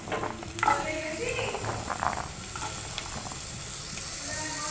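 Capsicum strips and green peas sizzling steadily as they fry in hot oil in a non-stick kadai, with a light click about a second in.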